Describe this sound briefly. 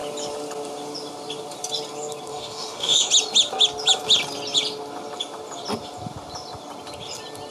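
Small songbirds chirping and calling.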